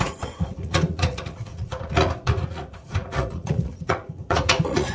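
Irregular clicks, knocks and scrapes of a garbage disposal's plastic housing and metal mounting ring being handled and turned against the sink's mounting assembly, several sharp knocks a second.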